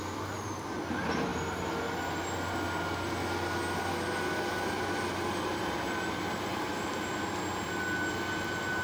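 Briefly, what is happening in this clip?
Diesel engine of a tracked rotary piling rig running steadily.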